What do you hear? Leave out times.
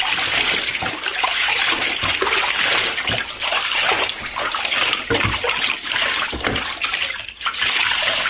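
Water running steadily in a bathtub and splashing as a cat's wet fur is rinsed and rubbed by hand, with many short splashes throughout.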